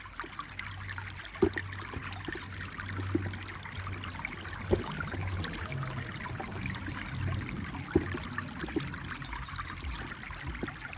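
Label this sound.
plastic toy egg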